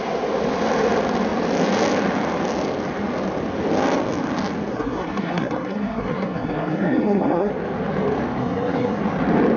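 Jet noise from an EA-18G Growler's twin General Electric F414 turbofans as the jet banks away overhead: loud and steady with slow swells, losing its high end over the second half as the jet draws off.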